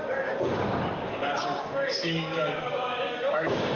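Voices in a large hall, with a few thuds of wrestlers' bodies hitting the ring mat: one about a second in and another near the end.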